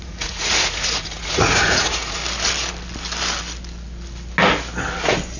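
Soft, intermittent rustling and crinkling of plastic and packing material being handled while rummaging in a parcel, with a short louder sound about four seconds in.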